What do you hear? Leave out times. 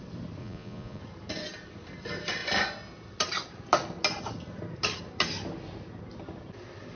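Chicken being stirred in a kadhai with a spatula: two spells of quick scraping, clattering strokes against the pan, with a steady sizzle of frying underneath.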